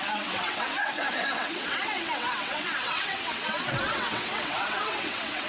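Waterfall pouring down a rock face, a steady rush of water, with people's voices talking over it.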